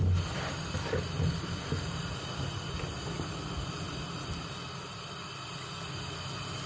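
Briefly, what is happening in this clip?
Dull kitchen knocks over a low steady hum.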